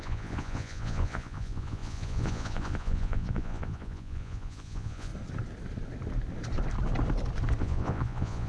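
Mountain bike ridden along a trail: steady wind rumble on the action camera's microphone, with the tyres on the dirt and the bike rattling and knocking over bumps.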